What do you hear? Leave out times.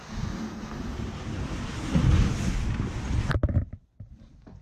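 Footfalls and knocks on a narrow wooden staircase, with rumbling handling and rubbing noise on a body-worn camera's microphone.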